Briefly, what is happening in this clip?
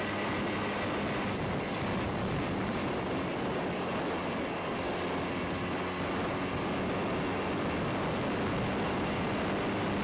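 Puch Maxi-P moped's single-cylinder two-stroke engine running flat out at steady high revs on a downhill run, with wind rushing over the microphone.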